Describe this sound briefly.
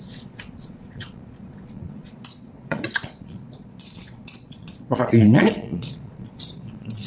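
Metal spoon and fork clinking and scraping against ceramic plates and a bowl while scooping food, in scattered sharp clinks.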